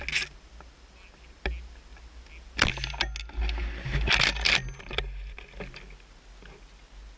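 Shotgun shots during a duck hunt: a sharp crack about two and a half seconds in, then a quick run of cracks about a second and a half later.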